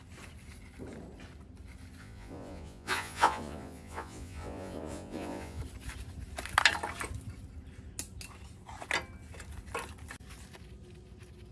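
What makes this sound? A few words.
hand tools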